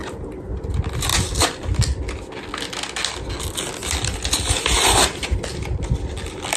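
A new pack of highlighters being opened by hand: plastic packaging crinkling and tearing, with irregular sharp clicks and crackles.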